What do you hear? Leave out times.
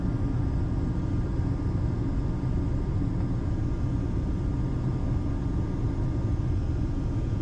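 Steady cabin noise of an airliner in flight: an even, low rush of engines and airflow, with faint steady tones above it.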